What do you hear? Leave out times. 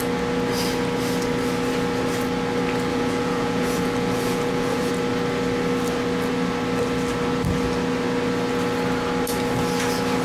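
Eating sounds over a steady low hum.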